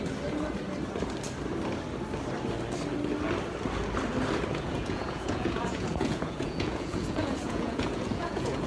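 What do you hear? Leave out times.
Crowd of commuters walking through a busy train station: many overlapping footsteps on stairs and tiled floor, with indistinct chatter from the crowd.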